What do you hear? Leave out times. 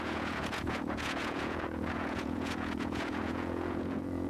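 Off-road motorcycle engine running under way on a dirt trail.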